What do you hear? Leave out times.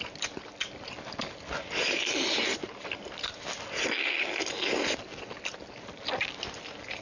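Close-up eating of braised beef ribs: bites and chewing in irregular bursts, with meat being pulled from the bone by gloved hands.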